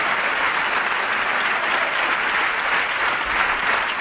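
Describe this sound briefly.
A theatre audience applauding a ballet curtain call.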